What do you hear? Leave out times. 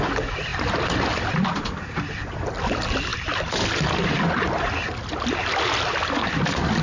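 Ambient sound aboard a drifting fishing boat: water lapping against the hull and wind on the microphone, with scattered light clicks and knocks.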